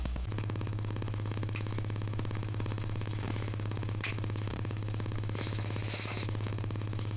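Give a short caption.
Makeup sponge patting liquid foundation onto the face: a few faint soft dabs and rustles over a steady low hum.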